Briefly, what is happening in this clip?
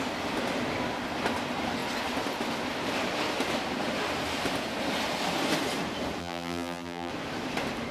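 BNSF double-stack intermodal freight train rolling past: a steady rumble of steel wheels on rail, with repeated clicks as the cars pass over the track.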